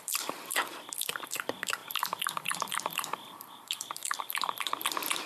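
Close-miked ASMR mouth sounds: a rapid, irregular run of wet clicks and smacks from lips and tongue, with a short pause partway through.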